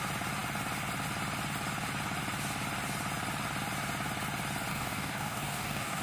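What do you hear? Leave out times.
Engine of a walk-behind paddy tractor converted into a brush-clearing mower, running steadily with a rapid, even pulsing beat while it slashes through undergrowth.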